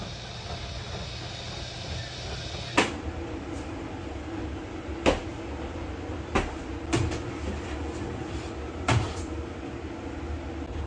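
Five sharp knocks and clatters a second or two apart, the first the loudest, as a broom is pulled out from beside the fridge and handled. Under them, the steady low hum of a front-loading washing machine turning its drum.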